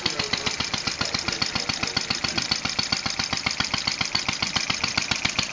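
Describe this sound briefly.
Briggs & Stratton Model Y single-cylinder engine running at a steady speed, with an even, rapid beat of firing strokes.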